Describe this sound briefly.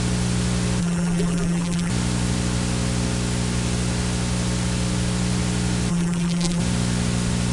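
Steady loud hiss with a low electrical hum underneath, unchanging throughout, with no other sound: the noise floor of a blank stretch of videotape.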